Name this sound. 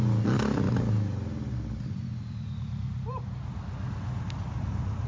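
car exhaust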